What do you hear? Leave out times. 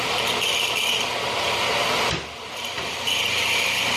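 Personal blender motor running continuously, blending a kale and frozen-fruit smoothie.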